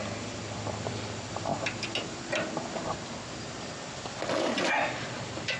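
Scattered light metallic clinks and taps of hand tools against the steel band blade and blade-guide hardware of a Wood-Mizer LT15 sawmill, with the sawmill not running, as the blade guide is adjusted. A busier, louder clatter comes about four and a half seconds in.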